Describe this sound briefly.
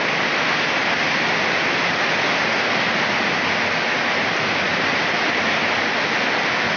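Rain falling steadily in a sudden storm: an even hiss with no breaks.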